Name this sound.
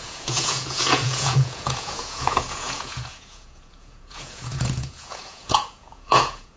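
packaging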